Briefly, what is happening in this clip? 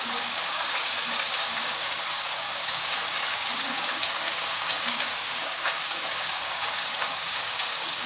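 Food sizzling in a frying pan: a steady hiss with small pops and crackles scattered through it.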